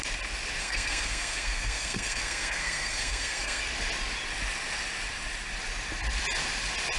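Whitewater rapids churning close around an inflatable raft as it is paddled through, a steady rushing with a deep rumble. Two sharp knocks stand out, about half a second and two seconds in.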